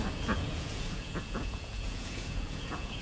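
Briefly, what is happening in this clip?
Footsteps crunching through dry leaf litter in short, scattered crackles, over a steady low rumble of wind on the microphone.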